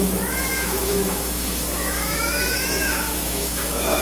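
A young child's high-pitched voice: a short rising squeak, then a longer drawn-out call that rises and falls. A steady low electrical hum runs underneath.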